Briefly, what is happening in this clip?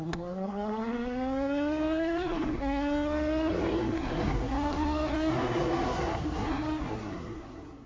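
Sport motorcycle engine pulling hard under acceleration.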